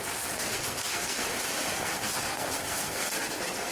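Nylon fabric of a Helinox Chair Zero and its stuff sack rustling and scraping in uneven strokes as the rolled-up camp chair is pushed into the sack by hand.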